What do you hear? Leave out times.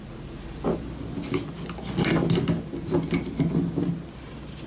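Small handling sounds of AAA batteries being pried out of a headlamp's plastic battery compartment with a thin metal pick: faint clicks, scrapes and rattles, in two busier spells.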